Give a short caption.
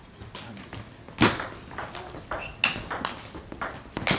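Table tennis rally.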